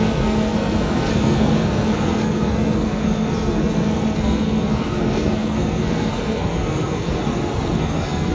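Yarn sizing machine and surrounding textile mill machinery running: a steady mechanical drone with a constant low hum and a faint high whine.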